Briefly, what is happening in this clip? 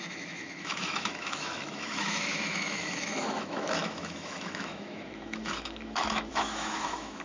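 Pull-back toy train of the DR2000 railcar: a run of small plastic clicks.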